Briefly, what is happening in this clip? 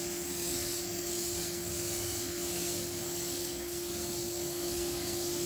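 Steady machine drone with a constant hum tone and a hiss over it, unbroken throughout: machinery running in the background.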